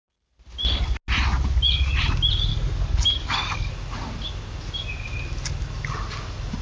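Short, high chirps from a small bird, a dozen or so scattered irregularly, over a steady low hum. The sound cuts out completely for under a second near the start, where one trail-camera clip ends and the next begins.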